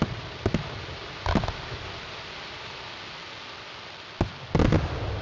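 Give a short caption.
Aerial firework shells bursting in quick succession.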